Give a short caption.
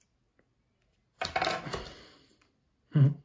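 Apple AirTags and their packaging handled by hand.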